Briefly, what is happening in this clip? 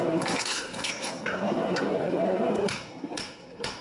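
Hand hammer striking a steel drift in the eye of a hot steel hatchet head on a swage block, drifting the eye to size.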